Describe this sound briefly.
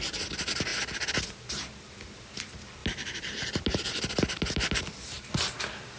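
Stylus tip tapping and sliding on an iPad's glass screen during handwriting: a run of irregular, sharp little taps with faint scratching between them.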